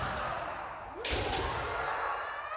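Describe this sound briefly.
Kendo practice in a large wooden-floored hall: bare-foot stamps (fumikomi) thudding on the wooden boards and bamboo shinai cracking on armour, about six sharp impacts, with kiai shouts from several fighters, all echoing in the hall.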